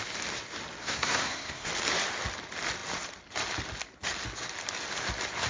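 Fabric of a deflated Gemmy airblown inflatable rustling and crinkling as hands rummage through it, in irregular swishes with a couple of short pauses.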